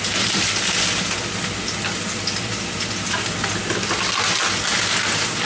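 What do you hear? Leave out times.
Plastic food packaging crinkling and rustling as it is opened and handled, with scattered small clicks and light kitchen clatter.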